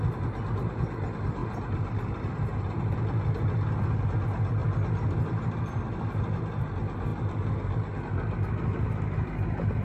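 Sea-Doo personal watercraft engine running steadily while cruising, a constant low drone with a hiss of water and wind over it.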